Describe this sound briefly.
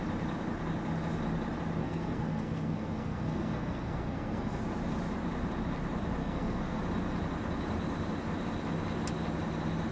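Hino Profia truck's diesel engine running steadily, heard inside the cab.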